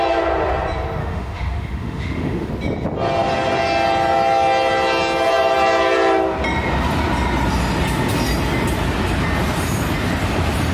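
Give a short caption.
Norfolk Southern freight locomotive's air horn sounding for a grade crossing.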